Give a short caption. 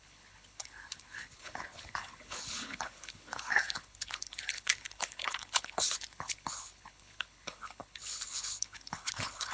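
A dog chewing and licking a soft milk-cream sponge snack held in a hand.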